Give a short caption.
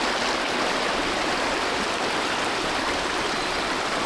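Steady rush of cascading mountain water.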